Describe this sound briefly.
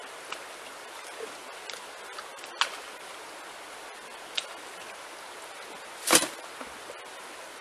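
Steady running of a shallow stream over gravel, with scattered clicks and knocks of a shovel scraping and striking stones in the streambed and water splashing off the blade.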